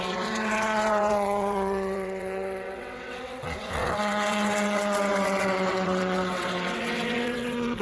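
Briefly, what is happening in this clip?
BTCC touring cars' turbocharged 2-litre four-cylinder engines at full throttle as several cars pass one after another, in about five loud swells. Each engine note climbs and steps in pitch at gear changes, with a couple of sharp exhaust cracks.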